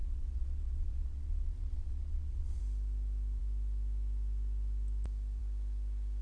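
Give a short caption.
A steady low electrical hum in the recording, with a few faint clicks.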